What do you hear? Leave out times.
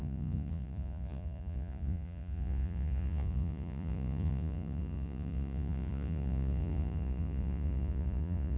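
A steady low rumble of cars moving slowly along a dirt road, with a few brief clicks.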